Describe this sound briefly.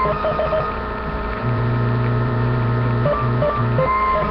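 A steady electrical hum.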